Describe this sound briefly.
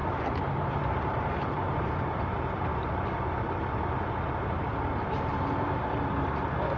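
Semi-truck diesel engine running steadily as the truck creeps slowly across a lot.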